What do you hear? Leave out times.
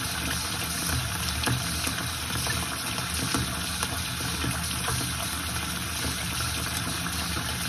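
Water running from a tap in a steady stream into a glass bowl already full of water, giving an even, continuous splashing.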